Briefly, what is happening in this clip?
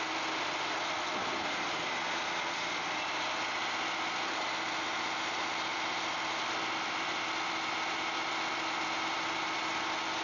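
Mack roll-off truck's diesel engine running steadily while its hydraulic hoist slides a dumpster off the tilted frame.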